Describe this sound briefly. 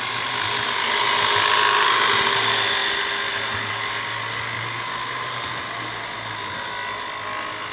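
Model railcars running on the layout's track.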